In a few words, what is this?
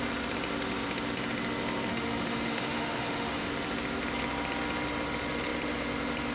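chainsaw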